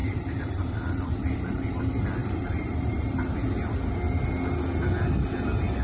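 Electric passenger train with a streamlined power car approaching along the track: a steady low rumble of wheels on rail with a steady electric hum, growing slightly louder as it nears.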